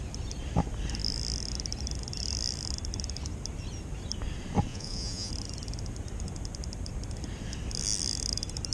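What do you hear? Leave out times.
Spinning reel's drag buzzing in bursts as a hooked Australian salmon pulls line.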